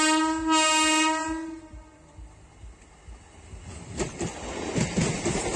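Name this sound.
train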